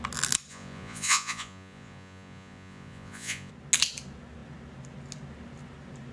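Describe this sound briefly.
Crab leg shells being cracked and snapped apart by hand: a handful of sharp cracks.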